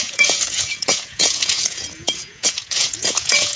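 Dried red chillies and coriander seeds tipped into an aluminium kadai to roast in a little hot oil, with a metal spoon against the pan: a quick, uneven run of sharp clinks and crackles over a light sizzling hiss.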